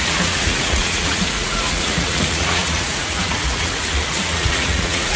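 Heavy rain mixed with hail pelting the yard and patio, a dense steady hiss scattered with small ticks of hailstones striking.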